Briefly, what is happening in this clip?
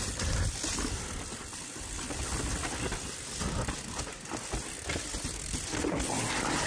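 Transition Spire mountain bike rattling down a rough dirt trail.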